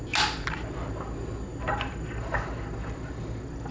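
A small table lamp's switch being clicked: one sharp click about a third of a second in, then a few fainter clicks and handling knocks near two seconds in. The lamp stays dark because it is unplugged.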